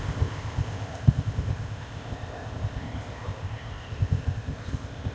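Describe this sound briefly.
Irregular low thumps and knocks, typical of handling noise on a phone microphone.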